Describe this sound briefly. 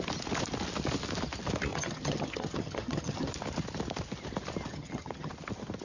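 A herd of horses trotting and cantering along a dry dirt track, many hoofbeats overlapping.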